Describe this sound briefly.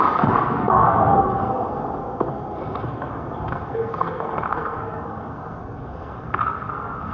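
Ice-hockey goalie skate blades scraping and carving the ice.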